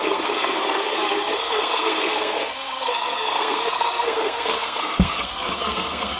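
Small motor of a cheap pink rechargeable USB blender running steadily, its blades churning fruit, water and syrup into a purée. A single thump about five seconds in.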